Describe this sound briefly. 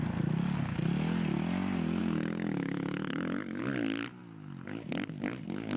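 Motocross dirt bike engine revving up and down again and again as the bike accelerates and shifts through corners on a dirt track.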